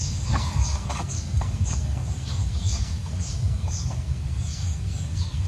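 Small birds chirping, short high chirps repeating a few times a second over a steady low rumble.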